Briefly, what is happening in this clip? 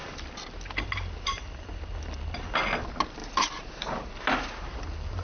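Chopsticks stirring and lifting noodles in a stainless steel mess tin, with scattered clicks and clinks as they knock against the metal.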